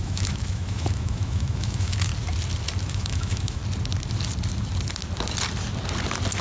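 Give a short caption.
Small kindling fire of dry twigs crackling and snapping.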